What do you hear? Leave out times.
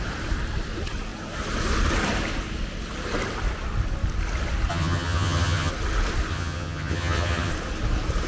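Small waves washing and lapping in shallow sea water.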